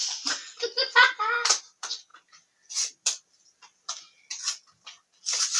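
Small plastic toy packaging being handled and opened by hand: a string of irregular crinkles and clicks, busiest about a half to one and a half seconds in.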